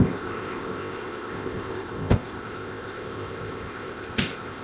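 Honeybees buzzing steadily around an open hive, with four short knocks as hive boxes and frames are handled, the loudest about two and a half seconds in.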